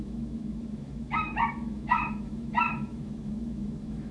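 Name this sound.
dog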